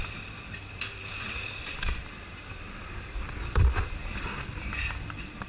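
Ski gear being handled, with faint rustling and a few small clicks, and one sharp, loud knock about three and a half seconds in, like a ski or pole striking something hard.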